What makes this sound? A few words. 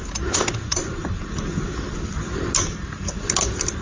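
hand tool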